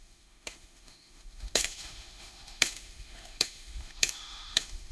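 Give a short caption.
Dry palm fronds rustling and crackling as they are pulled apart and handled.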